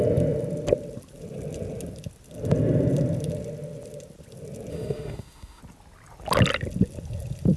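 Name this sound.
underwater water noise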